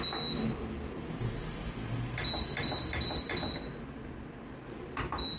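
Buttons on a Teka dishwasher's control panel being pressed to set and start the wash. Each press gives a soft click and a short high beep: once near the start, four times in quick succession around the middle, and once more near the end.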